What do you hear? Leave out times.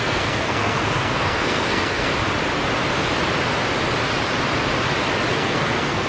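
Whitewater rushing and foaming below a footbridge: a loud, steady roar of water.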